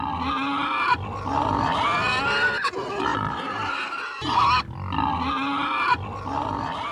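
Pigs grunting and squealing in several stretches of one to two seconds, with short breaks between.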